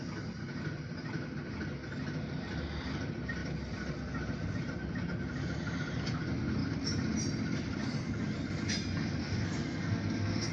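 Alco diesel locomotive running with a steady low rumble that slowly grows louder, with a few sharp clicks in the second half.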